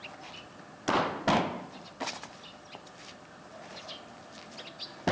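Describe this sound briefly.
Sharp impact sounds from a Xingyiquan practitioner's explosive stamping steps and strikes.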